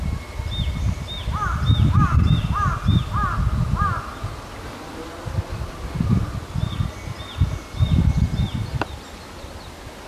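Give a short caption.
Wild birdsong.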